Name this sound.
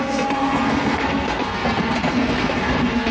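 train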